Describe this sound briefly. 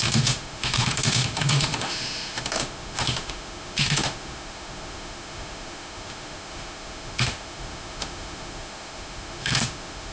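Computer keyboard typing.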